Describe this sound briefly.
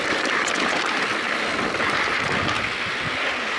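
Mountain bike rolling downhill on a dry, rocky dirt trail: a steady crunch and hiss of tyres on dirt and gravel, with frequent small clicks and rattles from stones and the bike going over rough ground.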